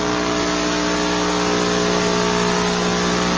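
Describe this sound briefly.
Steady electrical mains hum with a constant hiss, made of several fixed tones that do not change.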